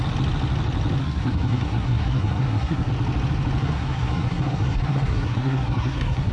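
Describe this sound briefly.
Motorcycle engine running at a steady cruise under way through town traffic, with road and wind noise.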